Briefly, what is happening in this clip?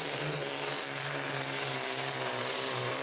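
DAF 95 pulling truck's diesel engine running flat out under full load as it drags the weight sled, a loud, steady drone whose pitch wavers only slightly.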